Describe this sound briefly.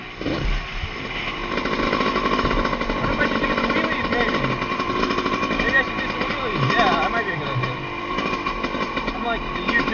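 Two-stroke dirt bike engine running under the rider.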